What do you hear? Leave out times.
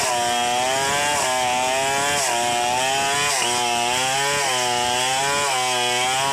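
Stihl 070 two-stroke chainsaw at full throttle cutting through a log.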